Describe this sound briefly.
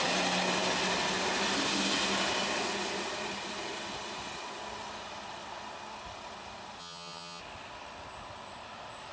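Two coupled ČD class 560 electric multiple units pulling away and rolling past.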